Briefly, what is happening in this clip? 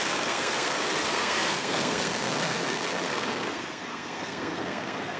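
Dassault Rafale Marine's twin M88 jet engines at full power with afterburner during a catapult launch off a carrier deck.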